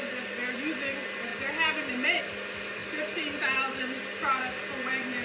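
A woman talking over a steady electric motor hum.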